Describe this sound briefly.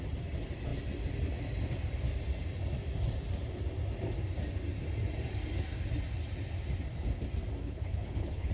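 Push-pull regional train of Medie Distanze coaches rolling past along the platform track with a steady low rumble and wheel clatter.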